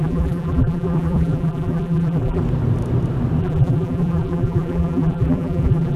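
Steady engine and road noise of a car driving, heard from inside the cabin: an even low rumble with no change in pitch.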